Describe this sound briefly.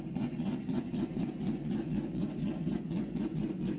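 Custom peripheral-ported Mazda four-rotor Wankel race engine in an RX-7, running at idle with a rapid, even pulsing.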